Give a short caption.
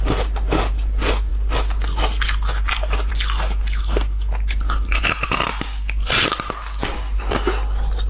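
Crunching and chewing of flower-shaped pieces of coloured ice, close to a lapel microphone: a steady run of small crunches as the ice is chewed.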